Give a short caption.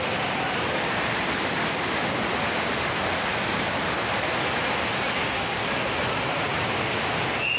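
Floodwater rushing in a fast, muddy torrent with water cascading down, a steady unbroken rush of water.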